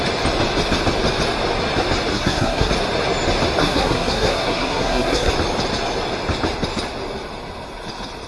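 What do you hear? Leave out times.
Škoda-built ChS7 electric locomotive hauling an express passenger train passes at speed.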